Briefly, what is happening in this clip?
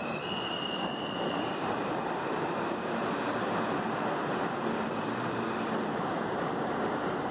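New York City Subway F train pulling out of the station and gathering speed.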